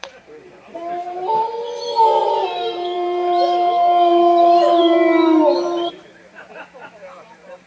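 Amplified electric guitars sustain a chord of several held notes, with some notes stepping to new pitches. The chord rings for about five seconds and then stops together.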